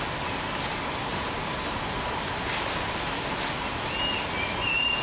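Insects chirping in an even, rapid pulse over steady forest background noise, with a few short whistled bird notes about four to five seconds in.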